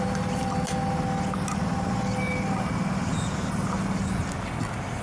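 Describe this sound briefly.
Slow train passing, led by a Chichibu Railway Deki electric locomotive hauling delivery cars, its wheels clicking over the rail joints.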